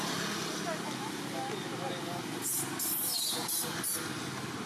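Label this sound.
vehicle engine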